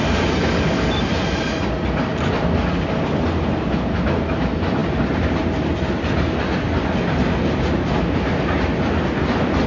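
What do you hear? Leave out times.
A train passing close by at a steady, loud level. The sound cuts in suddenly.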